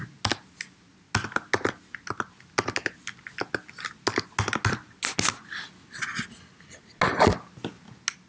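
Typing on a computer keyboard: a run of irregular keystroke clicks as a password is entered, ending with a louder pair of strokes about seven seconds in.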